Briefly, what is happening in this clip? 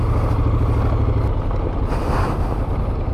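Motorcycle engine running steadily at low speed, a continuous low thrum.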